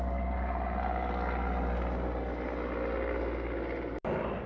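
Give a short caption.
Helicopter flying overhead, its rotor and engines a steady low drone.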